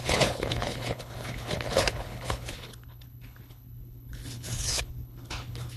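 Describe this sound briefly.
Yellow padded paper mailer envelope being torn open by hand.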